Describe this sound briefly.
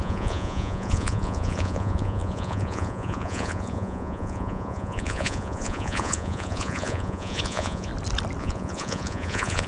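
Steady low wind rumble on the microphone, with small waves lapping at the shoreline and scattered soft ticks.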